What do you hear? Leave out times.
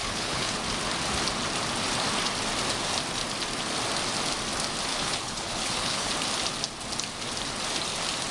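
Heavy hurricane rain pouring steadily, a dense even hiss.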